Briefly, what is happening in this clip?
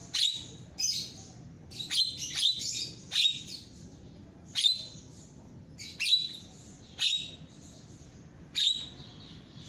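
Caged jalak (myna) calling.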